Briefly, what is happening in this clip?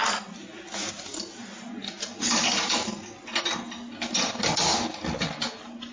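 Wire panels of a metal hamster cage clinking and rattling as they are fitted together with plastic corner connectors.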